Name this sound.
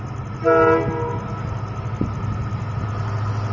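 diesel locomotive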